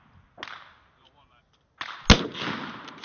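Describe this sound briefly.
Three loud centrefire rifle shots.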